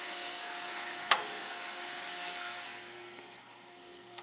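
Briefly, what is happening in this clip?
Commercial drum coffee roaster running with a steady blower hum and faint fan tones, while freshly roasted beans rattle across the perforated cooling tray as its stirring arms sweep them.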